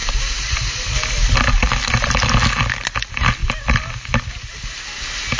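Waterfall pouring down onto and around a handheld action camera: a heavy rushing hiss with a low rumble on the microphone, and from about one and a half seconds in, a dense run of sharp spattering hits as water strikes the camera, easing off after about four seconds.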